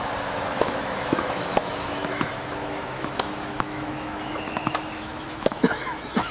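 Tennis rally: sharp pops of racket strikes and ball bounces, roughly a second apart and coming thicker about five and a half seconds in, over a faint steady hum.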